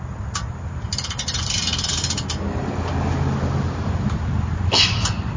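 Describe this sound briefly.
Ratcheting wrench clicking in quick runs as a bolt holding a caster to the crane's steel base is tightened.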